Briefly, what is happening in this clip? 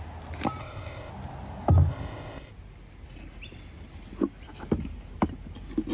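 Plywood cantilever box being opened.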